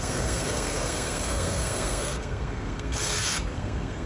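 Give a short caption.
Drill turning a counterbore tool in the aluminium EJ25 engine block.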